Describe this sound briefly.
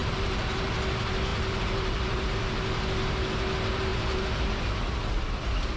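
Ashok Leyland diesel bus engine running steadily under way, heard from inside the driver's cabin together with road noise.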